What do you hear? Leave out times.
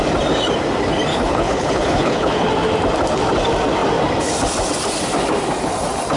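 JR West 283 series limited express electric train pulling out and accelerating past.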